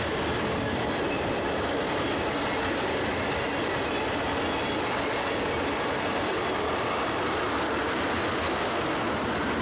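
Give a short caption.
Leslie air horn on a Norfolk Southern SD60I diesel locomotive sounding a long chord over the low rumble of the locomotives.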